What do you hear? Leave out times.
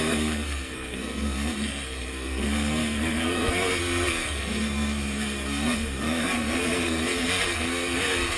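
Dirt bike engine revving up and down as the throttle is worked.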